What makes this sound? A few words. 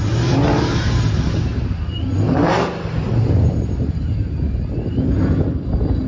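car engine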